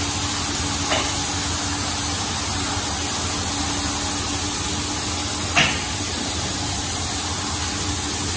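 A D&S 5000 touchless car wash running as its gantry travels along the bay: a steady machine hum under a spraying hiss. There are two short knocks, a faint one about a second in and a louder one about six seconds in.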